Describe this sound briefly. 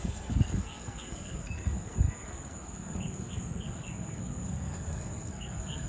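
Evening outdoor ambience.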